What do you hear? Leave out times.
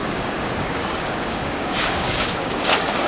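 Water sloshing close to the camera over a steady rush of wind on the microphone.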